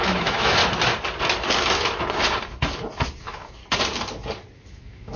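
Wrapping paper crinkling and rustling as it is handled and folded around a box: dense crackling for about four seconds, then a few lighter rustles near the end.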